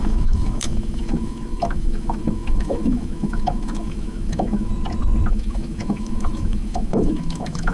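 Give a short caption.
Onboard noise of a small fishing boat on a windy lake: a steady low hum with wind rumbling on the microphone. Scattered light knocks and ticks come through, and a faint high tone comes and goes in short pulses.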